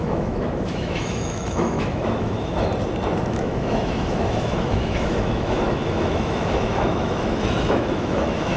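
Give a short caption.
Alstom R160A subway train pulling slowly into an underground station: a steady rumble of wheels on rail with a few sharp clacks over the rail joints.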